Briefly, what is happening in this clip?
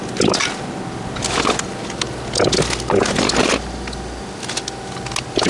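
Small hand tools scraping, crunching and clicking on a circuit board in irregular short bursts while glued-in MOVs (surge varistors) are swapped on the Dyson Airblade's motor inverter board.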